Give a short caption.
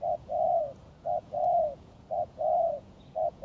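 Spotted dove cooing.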